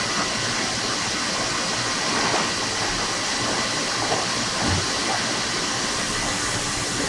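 Steady hissing kitchen background noise, with a few faint soft handling sounds as gloved hands work on plastic wrap.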